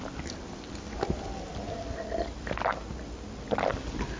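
A person drinking from a glass: a few short, soft swallows and mouth sounds, with pauses between them.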